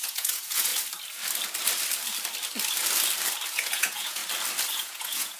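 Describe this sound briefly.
Gift wrapping paper being torn and crumpled.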